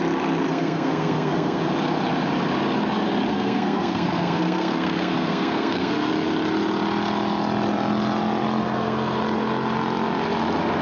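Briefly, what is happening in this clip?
Strictly Stock dirt-track race cars' engines running at race speed, several at once, their pitch rising and falling as they work through the turns and pass by.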